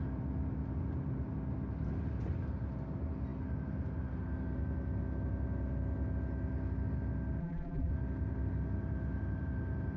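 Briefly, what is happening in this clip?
Diesel bus engine and drivetrain running steadily under way, heard from inside the bus, with a low rumble and a steady whine that shifts slightly in pitch.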